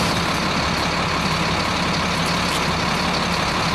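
A large vehicle's engine running steadily, with a constant hiss over it.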